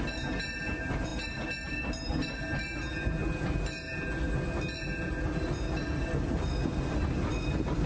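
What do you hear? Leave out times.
Steam locomotive C.K. Holliday running, heard from the cab, with a steady rumble and rattle.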